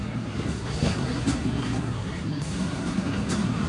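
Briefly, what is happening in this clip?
Container freight train rolling past on its flat wagons: a steady low rumble of steel wheels on the rails, with scattered clicks and clacks as the wheels pass over the track, growing slowly louder.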